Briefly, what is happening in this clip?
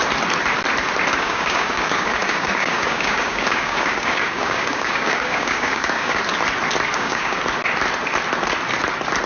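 A large audience applauding.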